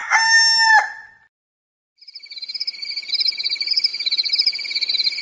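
A rooster crowing once, a loud, drawn-out cock-a-doodle-doo that ends about a second in. From about two seconds in, a high, rapid trill fades in and grows louder.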